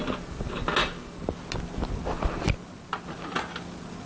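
Parts of a dismantled spring weighing machine being handled: a handful of separate clicks and knocks, the loudest a little under three seconds in.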